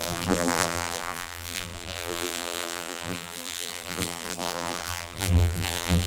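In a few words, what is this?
kayak paddle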